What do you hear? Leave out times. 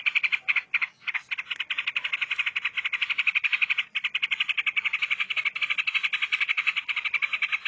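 Yellow-vented bulbul (trucukan) singing a fast, rolling chatter that runs on almost without a break, with only a few short pauses.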